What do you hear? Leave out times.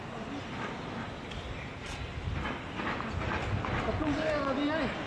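Voices talking between points on an outdoor tennis court.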